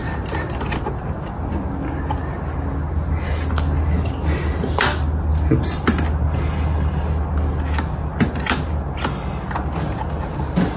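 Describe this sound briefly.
Light clicks and small handling knocks of a hand pump's hose and threaded head being worked onto the electric unicycle's air-suspension valve.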